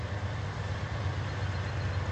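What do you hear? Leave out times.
Diesel freight locomotives approaching under power as the train gets under way, their engines' low drone growing steadily louder as they near.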